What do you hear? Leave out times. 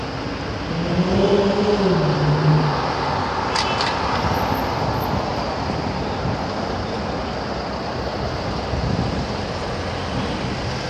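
City street traffic: cars and vans passing with a steady road noise.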